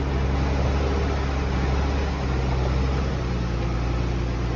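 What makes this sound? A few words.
diesel engine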